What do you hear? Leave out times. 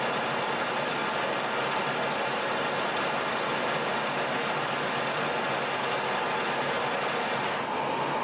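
Metal lathe running steadily while a threading insert cuts threads into a 4140 steel shaft.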